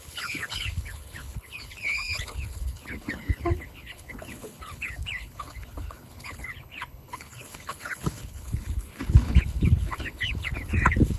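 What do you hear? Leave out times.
A flock of young chickens cheeping and clucking excitedly as they crowd in to be hand-fed grapes, a busy run of short high chirps throughout, with a few bursts of low rumble.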